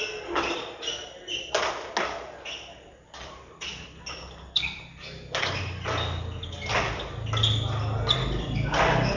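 Racket hits on a shuttlecock in a fast badminton doubles rally: a quick series of sharp strikes, about two a second. A low hum comes in a little past halfway.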